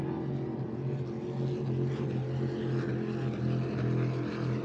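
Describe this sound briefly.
Propeller-driven seaplane's engine droning as it passes.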